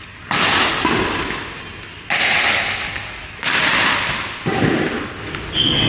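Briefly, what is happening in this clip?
Badminton rackets striking a shuttlecock in a rally.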